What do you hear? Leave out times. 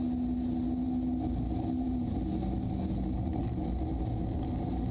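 Car engine heard through a GoPro mounted on the front of the car as it drives.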